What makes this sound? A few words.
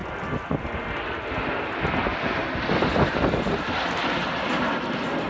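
aircraft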